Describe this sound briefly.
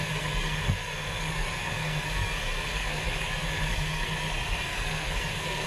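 Fighter jet's engines running, heard from inside the cockpit: a steady whine with several high tones.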